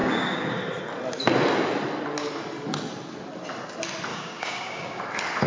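Table tennis ball knocking off bats and the table in a rally: sharp clicks at uneven gaps of roughly half a second to a second and a half, over the background voices of a large hall.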